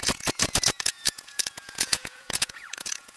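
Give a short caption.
Steel octagonal electrical boxes and sheet metal being handled and fastened on a workbench: many sharp metallic clicks and clatters, with a cordless drill running in short bursts.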